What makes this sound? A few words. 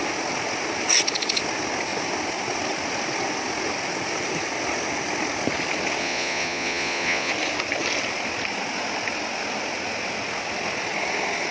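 stream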